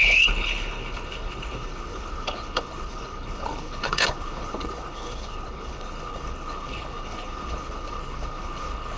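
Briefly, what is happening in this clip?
Steady low hum of a car on the road.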